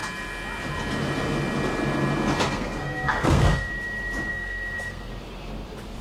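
Stockholm metro train's door-closing warning tone, several steady notes sounding together, while the sliding doors run shut; the doors close with a loud thump about three seconds in. A single higher tone carries on for about two seconds after.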